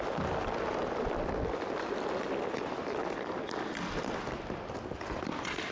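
Inline hockey play on a plastic sport-tile rink: a steady rolling rumble of skate wheels, with several sharp, irregular clacks of sticks and puck in the second half.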